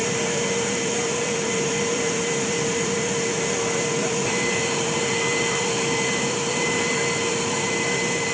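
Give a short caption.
Steady noise of a C-17 Globemaster III's four turbofan engines and airflow in flight.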